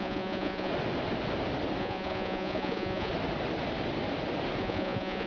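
Jog Falls, a large plunge waterfall: the steady, unbroken rush of a great mass of falling water.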